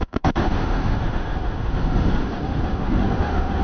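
Riding noise from a Yamaha R15 V3 sport motorcycle at a steady cruising speed of about 68 km/h: steady wind rush on the microphone over the single-cylinder engine and tyre noise. The sound drops out for about half a second at the very start.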